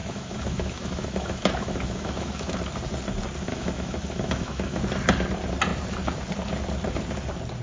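Water at a rolling boil in a stainless steel stockpot used as a water-bath canner, bubbling steadily while jam jars are processed, with a few sharp clicks scattered through it.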